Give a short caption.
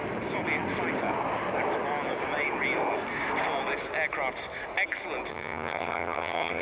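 Jet roar from a Sukhoi Su-27's twin turbofan engines as it flies a display overhead.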